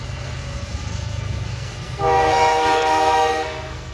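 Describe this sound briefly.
CSX freight train's diesel locomotives approaching and passing while sounding the horn.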